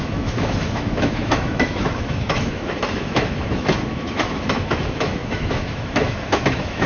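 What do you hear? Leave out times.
Passenger coaches rolling slowly past, their steel wheels clicking and clacking over the rail joints above a steady rumble.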